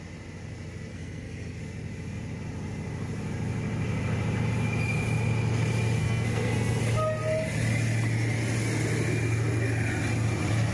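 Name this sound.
diesel train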